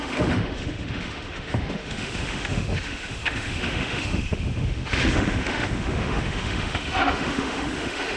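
Mountain bike rolling fast down a dirt trail, heard as heavy wind buffeting the action camera's microphone, with tyres on dirt and short knocks and rattles from the bike over bumps.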